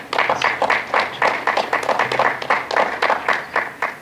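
Audience applauding: a scattered patter of many irregular hand claps that stops near the end.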